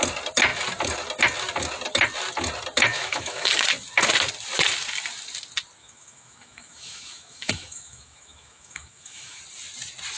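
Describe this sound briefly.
A Pittsburgh hydraulic floor jack is being pumped by its handle to lift the front of a car.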